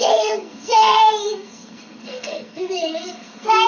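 A young child singing in short high phrases with few clear words, loudest about a second in, with quieter phrases after.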